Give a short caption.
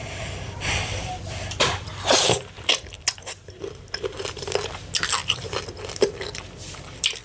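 Close-miked mouth sounds of eating fufu with ogbono and ewedu soup.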